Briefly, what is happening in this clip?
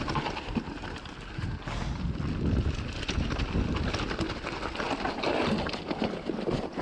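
Mountain bike descending a rough trail of loose rock: tyres crunching and skidding over stones while the bike rattles with every hit, under a rush of wind on the microphone.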